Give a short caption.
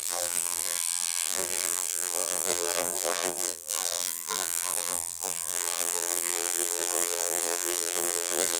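Pork frying in a pan while a metal utensil stirs and scrapes it, with frequent sharp clinks of the utensil against the pan.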